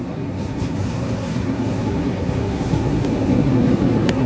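Stockholm metro C14 train starting off from a station, heard from inside the car: a low rumble that slowly grows louder, with a steady hum coming in about three seconds in.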